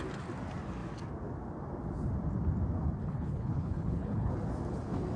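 Storm wind buffeting the microphone: a loud, low rumble that swells a little about halfway through.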